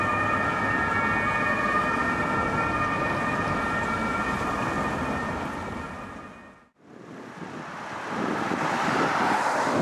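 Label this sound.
police siren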